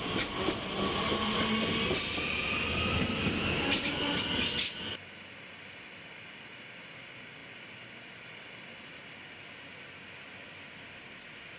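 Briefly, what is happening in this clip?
Train passing close by.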